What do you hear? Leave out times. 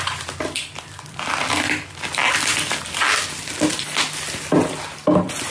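Cardboard box and plastic packaging rustling and crinkling as a parcel is opened and unpacked by hand, with a few sharp knocks as items are set down on the table.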